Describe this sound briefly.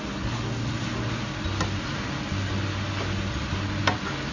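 Yakisoba noodles and vegetables sizzling in a frying pan as they are stirred and tossed with a wooden spatula, with a few sharp clicks of the spatula against the pan.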